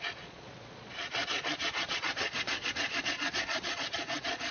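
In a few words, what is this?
hand saw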